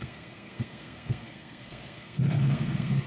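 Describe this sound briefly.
Soft, irregular computer keyboard clicks, from keys pressed to step through and tag photos.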